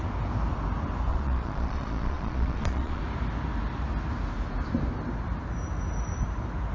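Steady outdoor town ambience: a low rumble of distant road traffic, with a single sharp click about two and a half seconds in.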